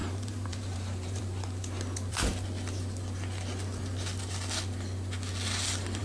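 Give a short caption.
Paper baking cup being peeled and torn away from the side of a baked cheesecake: crinkling and tearing paper in short rustles.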